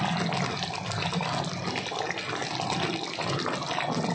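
Spicy chicken roast simmering in its gravy in a cooking pot, bubbling steadily.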